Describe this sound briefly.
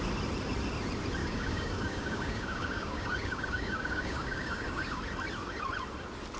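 Ocean surf breaking on a rocky shore: a steady, loud wash of waves.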